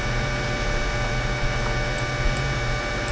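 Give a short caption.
Steady electrical mains hum in the recording, with a few faint clicks scattered through it.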